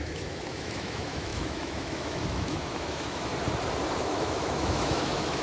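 Steady rush of surf and wind, with gusts buffeting the microphone. The rush swells about three and a half seconds in, then eases slightly near the end.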